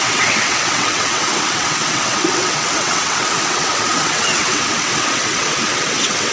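Steady rush of flowing river water, with a faint steady high tone behind it.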